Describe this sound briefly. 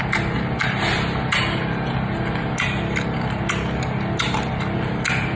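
Close-up chewing of crisp, iced green mango slices.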